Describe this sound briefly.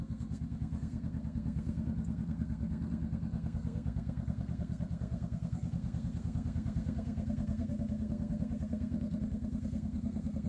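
Honda Rebel 500's parallel-twin engine running through new aftermarket Von and Hans mufflers, mostly at a steady idle.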